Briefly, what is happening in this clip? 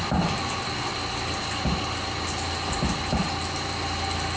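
Kitchen tap water running over saba bananas in a metal pot as they are rinsed by hand. A few light knocks come from the bananas against the pot.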